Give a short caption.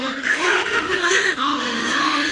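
Jack Russell terrier puppies growling in play while tugging at a toy, a near-continuous rough growl broken by a few short pauses.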